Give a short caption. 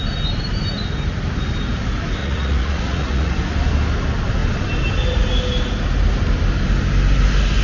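Steady road traffic on a busy city road: engines and tyres of passing cars and buses.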